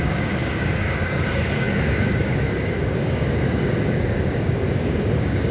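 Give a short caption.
An electric-hauled container freight train passing close by.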